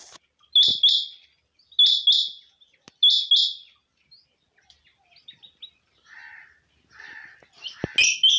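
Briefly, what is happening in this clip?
Caged female quail calling.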